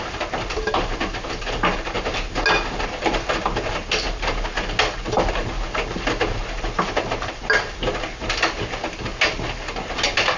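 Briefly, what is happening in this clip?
Bosch Exclusiv Maxx Comfort WFR160A front-loading washing machine in its wash phase.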